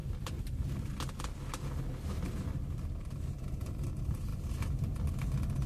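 Steady low rumble with a few faint clicks, mostly in the first two seconds.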